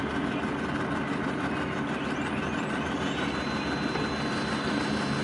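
Brother HL-L2321D laser printer starting up abruptly and running steadily as it feeds and prints a page, with a faint whine that rises about three seconds in and then holds. This is the report printed after the drum counter reset, showing the drum unit at 100%.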